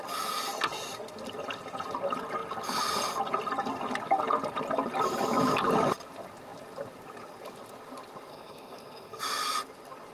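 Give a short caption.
Scuba regulator breathing heard underwater.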